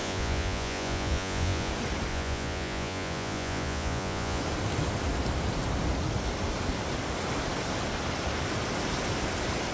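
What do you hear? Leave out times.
Ocean surf washing steadily onto the beach, with wind blowing across the microphone.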